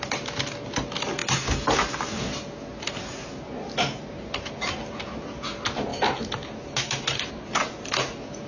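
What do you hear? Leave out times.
Keys of a backlit computer keyboard clicking irregularly as an African grey parrot pecks and pries at the keycaps with its beak, over a faint steady hum.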